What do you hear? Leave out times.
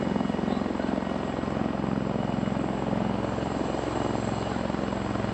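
AgustaWestland AW159 Wildcat helicopter running on the ground with its rotors turning: a steady, high turbine whine from its twin turboshaft engines over the low drone of the rotor.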